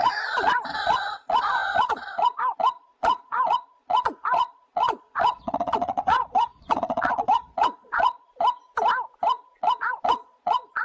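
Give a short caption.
Overlapping calls of watercock, white-breasted waterhen and greater painted-snipe.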